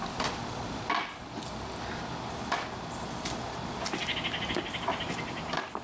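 A handful of sharp knocks and clacks a second or two apart, hard objects being handled and set down, over a steady background hiss.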